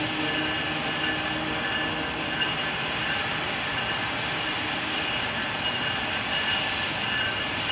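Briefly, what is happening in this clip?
NJ Transit ALP-46A electric locomotive approaching with its train: a steady high whine with wheel clicks on the rails that grow louder.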